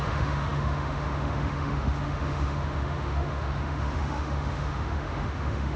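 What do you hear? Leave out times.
Road traffic inside a road tunnel, heard from an open-sided vehicle: a steady, loud low rumble of engines and tyres.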